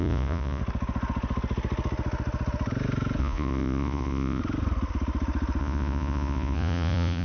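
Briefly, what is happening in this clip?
Off-road dirt bike engine running close by, revving up and down on a rough forest trail.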